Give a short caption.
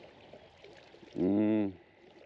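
Bicycle tyres rolling through a shallow creek over a rock bed, with steady splashing and running water that rises and falls in surges.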